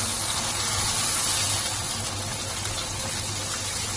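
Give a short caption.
Thin Thai sauce of tamarind water, palm sugar and fish sauce sizzling and simmering in a hot wok, stirred with a silicone spatula.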